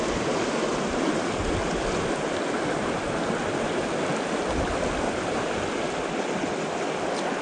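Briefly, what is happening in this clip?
Steady rush of river water flowing, an even unbroken noise.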